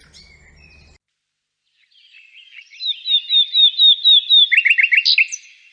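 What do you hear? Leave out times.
Common nightingale singing: a series of separate phrases of varied chirps and whistles, broken by short pauses, several of them fast trills of repeated notes.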